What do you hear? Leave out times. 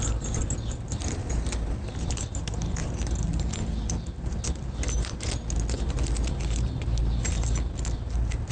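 Small metal parts clinking and rattling as loose cam shims are rummaged through in a plastic parts tray.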